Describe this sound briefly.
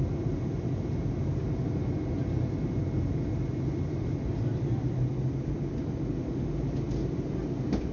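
Steady engine and airflow noise of a jet airliner heard from inside the passenger cabin during the descent before landing: a dense, even rumble with a few faint steady engine tones running through it.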